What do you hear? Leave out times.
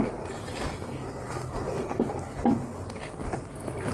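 Hands kneading soft, oiled bread dough in a glazed clay bowl: quiet sticky pressing and stretching noises, with a few sharp taps.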